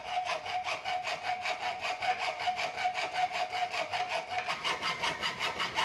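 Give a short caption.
Hacksaw cutting through a spoon handle clamped in a vise.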